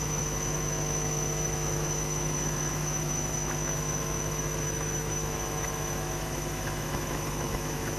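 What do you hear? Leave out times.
Steady electrical mains hum with a thin, steady high-pitched whine above it, picked up through the chamber's open microphone feed; nothing else stands out.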